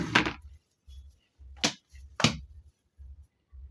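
A brief rustling scrape, then two sharp knocks about half a second apart.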